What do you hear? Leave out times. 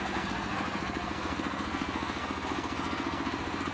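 Stationary single-cylinder diesel engine running steadily at a constant speed, turning a multi-V-belt pulley drive.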